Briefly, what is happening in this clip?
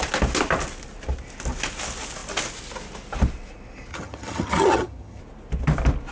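An outer cardboard box and an aluminium card briefcase being handled on a table: rustling, sliding and scattered knocks.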